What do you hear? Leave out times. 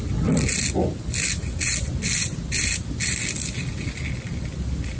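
Safety razor (Above the Tie Atlas H2) scraping through lather and beard stubble on the cheek.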